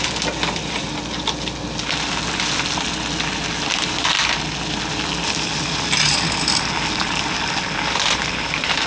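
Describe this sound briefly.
Kitchen clatter.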